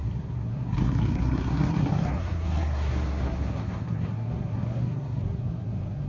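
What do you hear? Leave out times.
Coot ATV engine running under load as the machine drives over dirt. Its speed falls and climbs back several times with the throttle.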